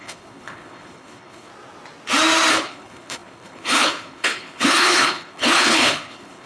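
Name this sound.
cordless drill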